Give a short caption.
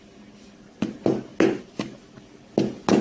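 Short sharp knocks and clicks from handling a mixing bowl of flour as salt is added and stirred in by hand.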